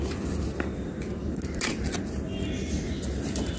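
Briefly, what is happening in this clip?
Handling of a spot-on flea and tick pipette's card-and-plastic pack: light rustling.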